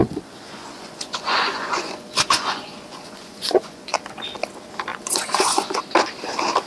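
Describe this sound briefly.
Plastic cling film crinkling and rustling in irregular bursts as it is folded around a loaf cake, with a few soft knocks.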